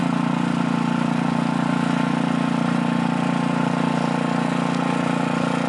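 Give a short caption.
Cub Cadet two-stage snowblower running steadily, its engine drone mixed with the hiss of snow being chewed up and thrown out the chute.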